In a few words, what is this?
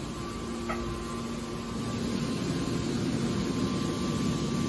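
hydraulic pump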